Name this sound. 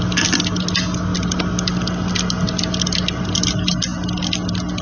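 plastic miniatures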